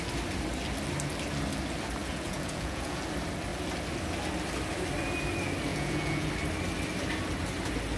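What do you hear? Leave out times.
Steady rain falling on a city street, with scattered drops ticking close by.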